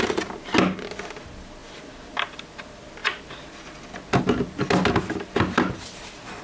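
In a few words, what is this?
plastic handling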